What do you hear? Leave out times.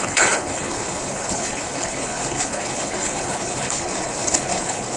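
Mixed vegetables sizzling steadily in an open aluminium pot over a gas flame, with most of their cooking water already absorbed.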